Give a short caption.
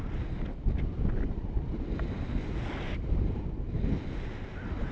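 Rushing airflow buffeting a selfie-stick camera's microphone in paragliding flight: a loud, rumbling wind noise that surges and eases in gusts.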